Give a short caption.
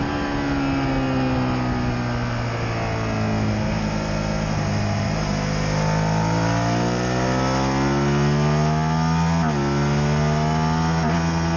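Motorcycle engine ridden hard.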